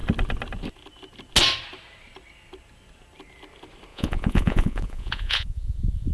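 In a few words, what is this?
air rifle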